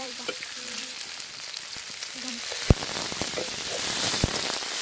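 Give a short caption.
Sliced onions sizzling in hot oil in an aluminium kadai as they are stirred with a spatula.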